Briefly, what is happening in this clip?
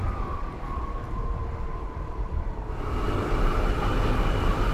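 Honda CT125 Trail's small single-cylinder engine under way.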